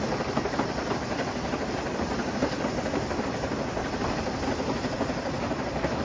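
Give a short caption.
Narrow-gauge steam locomotive Welsh Pony, an 1867 George England saddle tank, running under way, heard from its tender: steady clatter of wheels on the rails with many small clicks, mixed with the rush of steam exhaust and air.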